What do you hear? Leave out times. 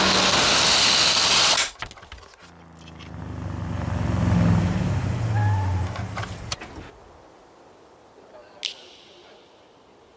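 Car engine revving during a burnout, with the loud hiss of spinning tyres.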